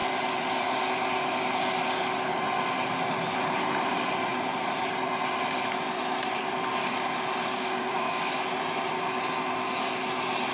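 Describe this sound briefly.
West Bend Poppery hot-air popcorn popper running steadily as a coffee roaster, its blower fan pushing hot air through a batch of roasting coffee beans, with a steady motor hum and a few faint ticks.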